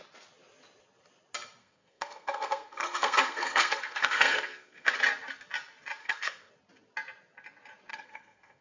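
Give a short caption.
A flat metal plate and bolts being handled and fitted together, with bursts of clinking, clattering and scraping against a concrete floor and quiet gaps between.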